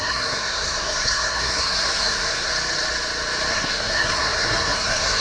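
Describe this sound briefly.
Quad bike engine running under throttle as the ATV moves along a muddy track.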